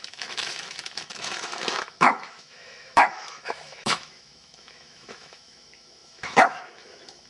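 Small black poodle barking: four short, sharp barks about a second apart, with a longer pause before the last and loudest, after a second or so of rustling. Protest barks at having its prized item taken away.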